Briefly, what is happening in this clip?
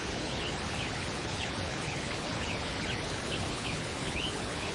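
Waterfall rushing steadily, with birds chirping in many short, high calls scattered throughout.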